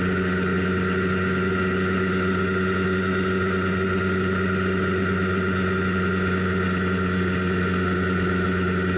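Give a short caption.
Simson Schwalbe KR51/2 scooter's 50 cc single-cylinder two-stroke engine running under way at a steady cruising speed, its pitch holding nearly level throughout, heard from on board.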